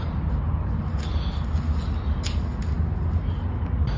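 Steady low outdoor background rumble with a couple of faint clicks, about a second in and again about two and a half seconds in.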